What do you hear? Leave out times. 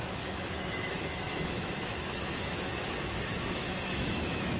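Intermodal freight cars carrying highway trailers rolling past with a steady rumble of wheels on rail.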